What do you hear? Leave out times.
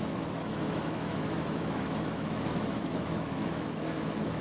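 Foam shredding machine running steadily on its small petrol engine, with a busy clatter of rapid ticks as foam is fed into the hopper.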